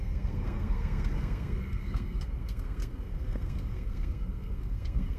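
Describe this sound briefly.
Sportfishing boat's engines running steadily underway: a constant low rumble with the wash of the churned wake water behind the stern.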